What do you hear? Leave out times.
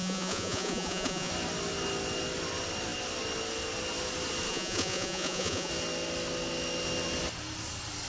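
Pressure washer running, its water jet spraying in a steady hiss over the hum of its motor as a car is rinsed.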